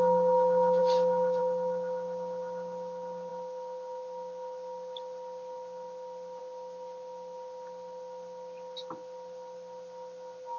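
Large metal singing bowl ringing on after a single mallet strike. Several steady tones hold together, the lowest one wavering, and fade slowly over several seconds to a faint hum.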